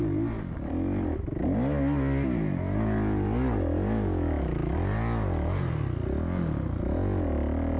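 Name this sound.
motorcycle engine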